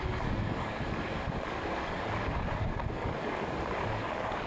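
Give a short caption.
Vehicle driving slowly along a rough unpaved forest road: steady engine and tyre rumble, with wind noise on the microphone.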